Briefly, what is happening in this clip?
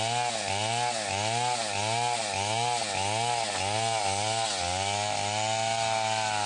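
Stihl MS 070 two-stroke chainsaw running loud while cutting wood.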